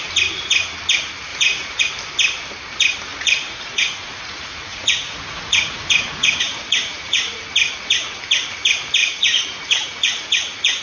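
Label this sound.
squirrel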